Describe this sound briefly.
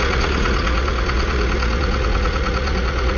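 Skid-steer loader's diesel engine running steadily at a constant speed, with a few short knocks and clanks now and then.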